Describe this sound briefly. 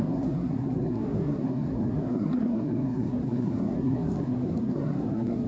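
Airliner cabin noise during descent.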